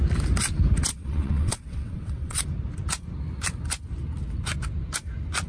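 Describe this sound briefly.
Sharp plastic clicks and snaps from an Academy FNS-9 airsoft pistol's mechanism, about two dozen at uneven intervals, some in quick pairs.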